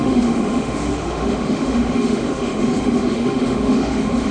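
Bathroom sink tap running steadily.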